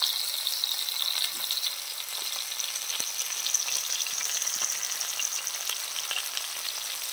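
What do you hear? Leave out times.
Masala-coated whole sardines shallow-frying in oil on a cast-iron tawa.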